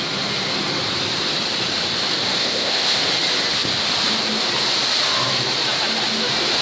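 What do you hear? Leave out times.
Rushing, splashing water of a river rapids ride channel, a steady loud hiss heard from aboard the raft.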